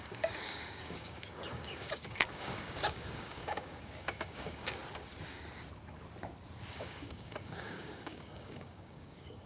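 Steady outdoor background hiss with scattered sharp clicks and knocks, the loudest about two and a half seconds in and another near five seconds.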